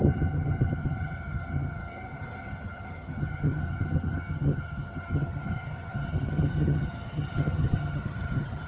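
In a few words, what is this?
train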